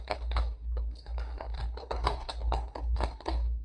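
Rapid, irregular clicking and clattering of small hard objects being handled and rummaged through by hand, stopping just before the end, over a steady low hum.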